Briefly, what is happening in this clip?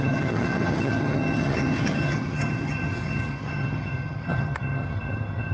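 BNSF freight train of autorack cars rolling past close by: a steady rumble of wheels on rail under two steady high-pitched ringing tones.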